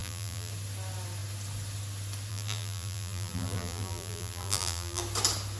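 Chopped onions frying in oil in a nonstick frying pan: a steady sizzle, with a few sharp crackles and pops about four and a half seconds in, over a low steady hum.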